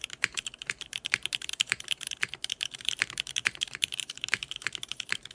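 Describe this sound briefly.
Fast touch-typing on a custom Minerva mechanical keyboard with Lavender linear switches, a carbon fiber plate and GMK keycaps.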